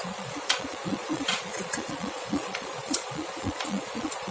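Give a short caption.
Knitting needles ticking and clicking faintly and irregularly as stitches are worked in yarn, over a steady low hum.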